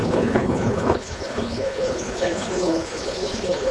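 Two sharp knocks in the first second, then repeated short, low calls with faint high chirps above them, typical of birds or other wildlife calling in the evening.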